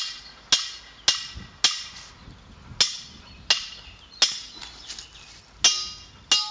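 A hammer strikes the head of a steel angle-iron stake about eleven times, roughly one blow every half-second or so with a short pause in the middle, driving the stake into the ground. The last few blows leave a brief metallic ring from the stake.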